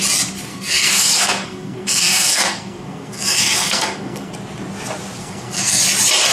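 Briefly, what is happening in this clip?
Steel Will Gekko 1510 folding knife slicing through a sheet of paper, a paper-cutting test of its edge's sharpness.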